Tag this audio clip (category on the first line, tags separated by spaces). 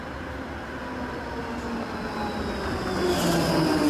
Soundscapes > Urban
streetcar tram transport